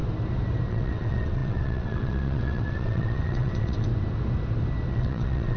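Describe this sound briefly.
Steady flight-deck noise of a Boeing 747-400 freighter on approach: a dense, even rumble of airflow and engines.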